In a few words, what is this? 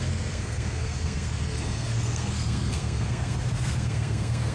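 vehicle engine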